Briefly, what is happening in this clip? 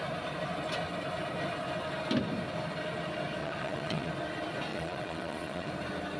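Heavy tow truck engine idling steadily, with a few short knocks.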